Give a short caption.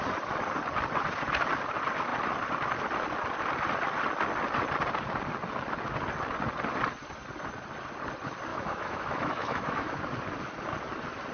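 Wind rushing over the microphone of a moving motorcycle, with road noise underneath.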